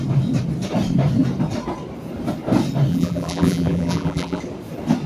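The KA Bangunkarta passenger train's executive coaches rolling past at close range: a low rumble with a run of sharp wheel clacks over the rails.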